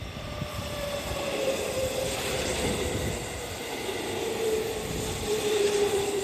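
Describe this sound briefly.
JR Central 313 series electric train pulling into a station and slowing, its motor whine falling steadily in pitch over the rumble of wheels on the rails, growing louder as the cars come alongside.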